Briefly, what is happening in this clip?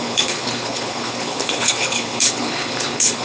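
Knife and fork clicking and scraping on a ceramic plate while cutting a breaded chicken cutlet.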